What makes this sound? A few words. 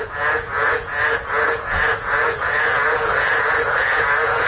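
frog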